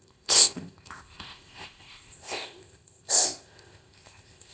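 An excited Japanese chin making a few short, breathy huffs, about a second apart, the loudest about half a second in.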